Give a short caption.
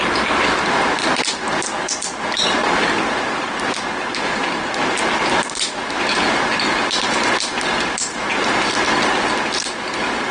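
Close-miked eating sounds: wet chewing and mouth sounds with many scattered sharp clicks and crackles, including the brittle shell of a lychee being cracked and peeled by hand.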